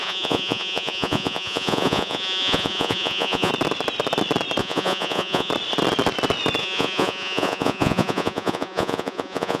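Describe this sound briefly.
A fireworks barrage: a dense, continuous run of bangs and crackling from aerial shells and ground effects.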